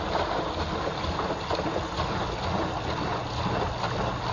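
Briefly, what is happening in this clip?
Panasonic front-load washing machine running.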